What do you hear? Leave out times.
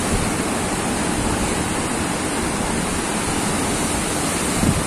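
Heavy sea surf breaking steadily over shoreline boulders, a continuous wash, with wind buffeting the microphone in a few brief low thumps.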